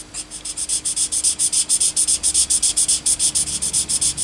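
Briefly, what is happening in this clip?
Alcohol marker colouring on cardstock, its tip scratching rapidly back and forth in quick strokes.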